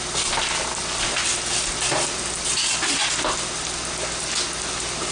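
Smoked pig tails boiling hard in a large stainless steel pot of water: a steady bubbling hiss with irregular small pops.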